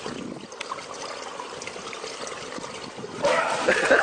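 A steady watery hiss with a few faint clicks, then a person starts laughing near the end, in quick repeated ha-ha sounds.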